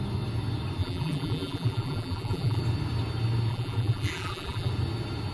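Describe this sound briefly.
A steady low rumble, with a few faint clicks and knocks scattered through it.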